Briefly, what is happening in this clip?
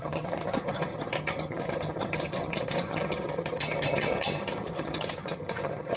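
Kitchen work at a sink and stove: dishes, pots and utensils clinking and knocking over a steady hum.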